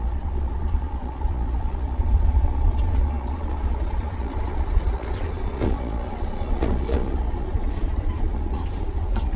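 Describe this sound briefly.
Steady low rumble of an idling truck engine heard from inside the cab, with a few small clicks over it.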